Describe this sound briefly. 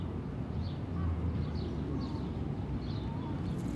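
Outdoor ambience of small birds chirping in short scattered calls over a steady low hum of distant traffic.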